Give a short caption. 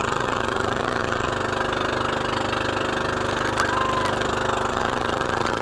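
Outrigger motorboat's engine running steadily as the boat travels, an even drone with no change in speed.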